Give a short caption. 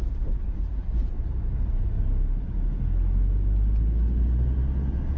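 Troller 4x4 being driven, heard from inside the cabin: a steady low engine and road drone whose pitch shifts a few times as the speed changes.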